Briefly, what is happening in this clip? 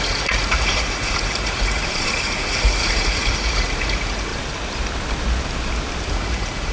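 A canoe moving through a shallow, rocky river riffle: water rushing and splashing around the hull over a low steady rumble.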